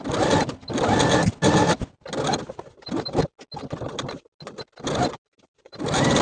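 Domestic sewing machine top-stitching a seam through heavyweight linen-blend fabric, running in a series of short bursts that stop and start abruptly.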